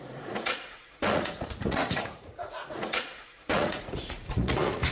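Skateboard on a hard indoor floor: wheels rolling between a series of sharp wooden clacks and slaps as the board is popped and lands during flip tricks. The two loudest slams come about a second in and past the middle.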